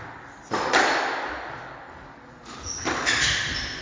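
Squash ball cracking off rackets and the walls during a rally, sharp hits that ring on in the court: two close together about a second in, then a quicker cluster about three seconds in. Brief high shoe squeaks on the wooden floor around the later hits.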